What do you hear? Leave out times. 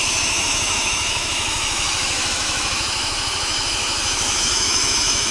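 High-pressure spray lance hissing steadily as it atomises pesticide into a fine mist. The hiss wavers a little as the spray is swept across the trees. Underneath runs the low hum of the 5 hp diesel engine driving the HTP sprayer pump.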